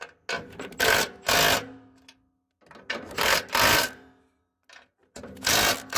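Milwaukee cordless impact wrench hammering in three short bursts of about a second each, run down the nuts on the carriage bolts of a snowblower jackshaft's bearing flangettes a little at a time, side to side, so they pull in evenly.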